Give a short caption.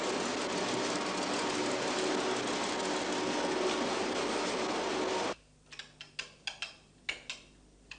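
Steady street noise, a dense hiss with a faint mechanical hum.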